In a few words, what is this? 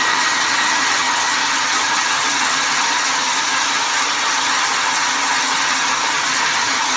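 hair dryer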